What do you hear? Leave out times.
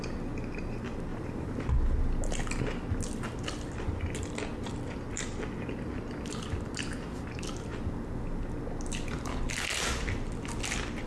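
Close-up chewing and biting of crunchy hard-shell beef tacos: a run of crisp crackling crunches.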